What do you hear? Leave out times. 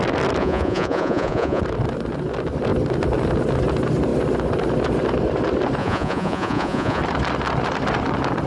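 Jet boat running at speed, its engine a steady drone under the rush of water along the hull and wind buffeting the microphone.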